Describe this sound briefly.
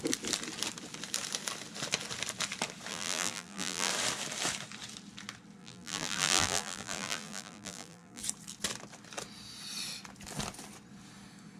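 Plastic poly mailer bag crinkling and tearing as it is cut and pulled open.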